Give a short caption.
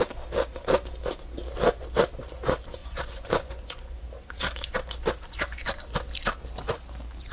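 Soft ice dusted with matcha powder being bitten and chewed.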